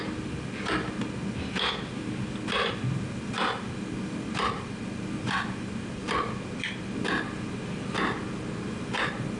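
Elma 47-way rotary switch of a stepped stereo attenuator clicking through its detents one position at a time, about a dozen sharp clicks roughly a second apart.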